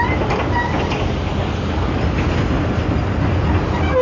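Crawler excavator's diesel engine running at a steady rumble, mixed with the noise of passing road traffic.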